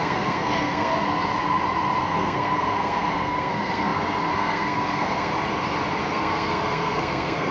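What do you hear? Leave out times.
Alstom Metropolis M5/M6 metro train running through a tunnel, heard from inside the car.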